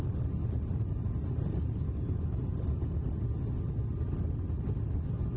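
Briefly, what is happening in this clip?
Airliner cabin noise in flight: a loud, steady low rumble of the engines and rushing air, heard from inside the passenger cabin, with a faint steady whine above it.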